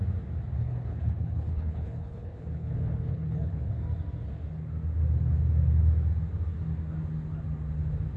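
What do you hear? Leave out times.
Low, uneven outdoor rumble with no clear tone, swelling and fading in irregular surges.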